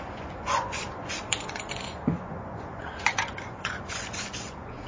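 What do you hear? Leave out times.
Aerosol spray paint can hissing in a series of short bursts with pauses between them, with a few light knocks in the gaps.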